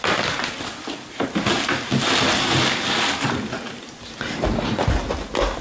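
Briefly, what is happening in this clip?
Trading-card pack wrappers crinkling and tearing as packs are ripped open by hand, with irregular sharp crackles and the cards being handled.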